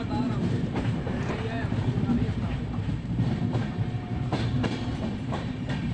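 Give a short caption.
Indian passenger train coach running along the track, heard through an open window: a steady rumble of wheels on rails.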